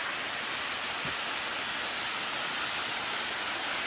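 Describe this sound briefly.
Steady rushing of water from a waterfall and creek swollen by weeks of rain, a hiss that grows slightly louder.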